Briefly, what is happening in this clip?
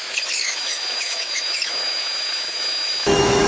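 Small battery-powered shop vac running steadily with a high whine as it sucks loosened dirt out of a planter seed meter.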